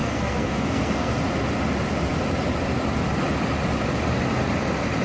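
Excavator's diesel engine running at a steady, unchanging speed, heard as a low, even rumble.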